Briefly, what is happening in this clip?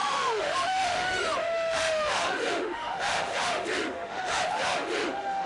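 A large crowd of college students screaming and cheering, with long held yells.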